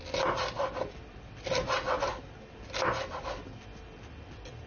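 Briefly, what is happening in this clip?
Kitchen knife slicing a red sweet pepper into strips on a wooden cutting board.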